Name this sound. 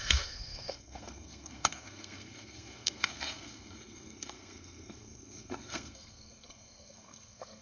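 insect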